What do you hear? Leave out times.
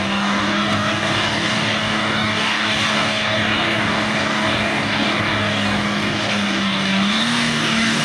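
Super stock pulling tractor's turbocharged engine running at the sled.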